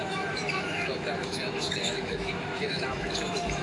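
Basketball game broadcast playing at low level: a ball bouncing on a hardwood court, with a commentator's voice faintly under it.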